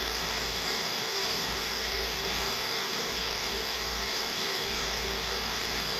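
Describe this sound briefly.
Large turbocharged engine running steadily at about 1,100 rpm, a loud, even engine-room din.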